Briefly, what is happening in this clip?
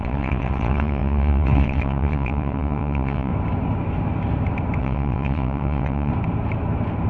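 KiHa 32 diesel railcar's engine idling, heard inside the driver's cab.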